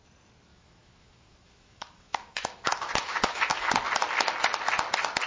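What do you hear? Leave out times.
Audience applauding.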